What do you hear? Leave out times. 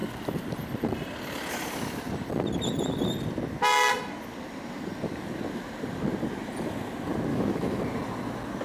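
Road traffic noise heard from the back of a moving moped.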